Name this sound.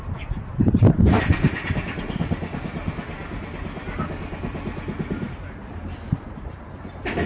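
engine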